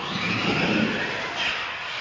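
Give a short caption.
R/C monster truck running and jumping over wooden ramps in a large hard-floored room.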